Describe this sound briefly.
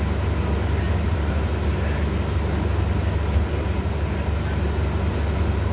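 The Cummins ISL9 inline-six diesel of a New Flyer XDE40 hybrid bus idles with a steady low hum, heard from inside the passenger cabin.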